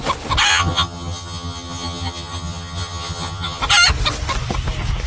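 Two short, loud bird calls about three seconds apart, over a low steady rumble.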